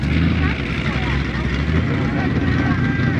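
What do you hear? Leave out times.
Heavy vehicle engines running, their pitch stepping up and down as they rev, under the chatter of a crowd of onlookers.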